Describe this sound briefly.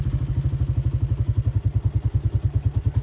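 Motorcycle engine running at low road speed, its note rising and falling with the throttle.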